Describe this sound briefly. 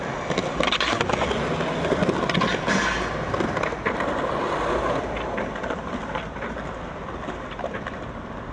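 Skateboard wheels rolling over smooth concrete, a steady grinding rumble, with several sharp clacks of the board on the ground.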